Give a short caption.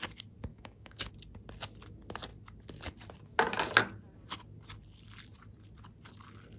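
Irregular sharp clicks and crackles of a thin plastic mould tray flexing as piped clay shapes are pried out of it.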